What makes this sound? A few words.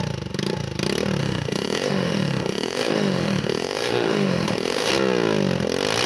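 chainsaw engine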